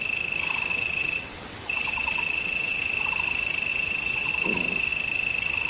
草楠, 桃米里 - bird and Insect sounds
bird and Insect sounds, in the woods
Zoom H2n MS+XY
Puli Township, Nantou County, Taiwan, 5 May, 09:59